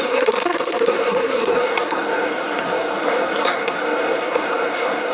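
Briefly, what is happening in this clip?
Induction cooktop humming with a steady tone under a pot of boiling soup, with scattered small ticks and clicks from the bubbling broth and pot.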